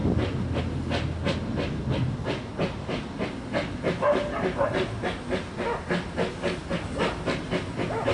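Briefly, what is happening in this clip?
Small steam tank locomotive approaching with a train of vintage carriages, its exhaust beating steadily with a hiss of steam and growing louder as it nears.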